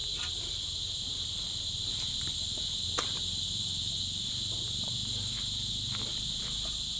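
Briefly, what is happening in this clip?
Steady high-pitched insect chorus, with a few faint knocks and scrapes from a bolo blade working soil into a planting hole.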